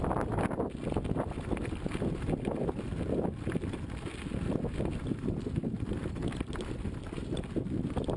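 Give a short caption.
Bicycle rolling fast over a rough gravel road, tyres crunching on loose stones and the bike rattling over the bumps, with wind buffeting the microphone.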